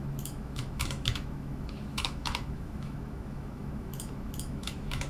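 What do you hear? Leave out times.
Computer keyboard keystrokes: about a dozen short clicks at irregular spacing, over a faint steady low hum.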